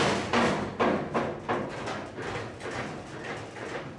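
Newly fabricated steel running board on its brackets knocking and clanking as a man steps up and bounces his weight on it, a quick run of knocks about two a second, loudest at first and then tapering. The board holds firm under the load.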